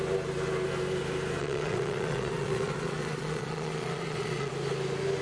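An engine running steadily at constant speed, an even hum that holds its pitch without changing.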